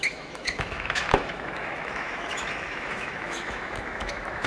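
Table tennis ball clicking off bats and table in a rally, three hits in the first second and a half, the last the loudest; then a steady hiss of crowd noise.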